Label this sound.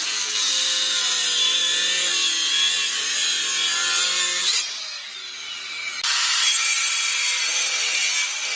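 circular saw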